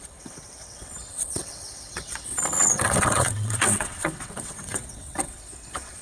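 A wooden field gate's metal latch being handled: a rattle of about a second ending in a sharp clack about three and a half seconds in, with a high squeak, then a few small clicks.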